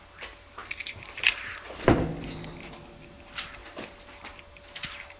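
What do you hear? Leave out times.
Rustling and scattered light clicks of camera handling and movement on a bed.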